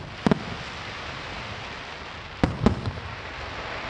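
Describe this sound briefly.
Fireworks going off.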